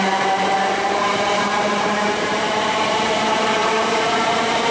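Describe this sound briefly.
Electric multiple unit pulling away along the platform, its traction motors giving a stack of whining tones that climb slowly in pitch as it gathers speed.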